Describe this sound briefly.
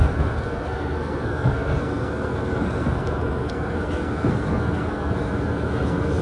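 KiHa 110 diesel railcar running, heard from inside the car: steady engine and rolling noise with wheel clatter.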